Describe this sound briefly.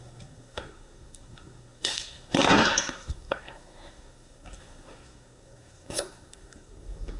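Small tool-handling sounds at a workbench.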